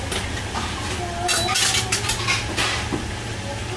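A ceramic plate clinking and knocking against a metal wok as it is set down into boiling water for steaming, several quick clatters about halfway through.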